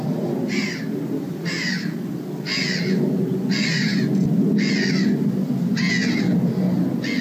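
Bengal kitten meowing over and over, seven short, high, rough-edged meows about a second apart.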